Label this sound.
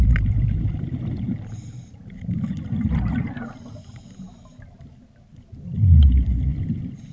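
water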